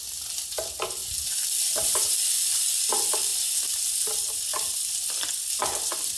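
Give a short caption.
Small plastic toy pieces clicking and knocking as they are picked up and set down.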